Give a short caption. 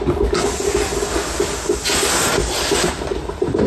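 Steam iron hissing in bursts as it presses down on a damp pressing cloth over crocheted wool motifs, steaming them so they relax and open out.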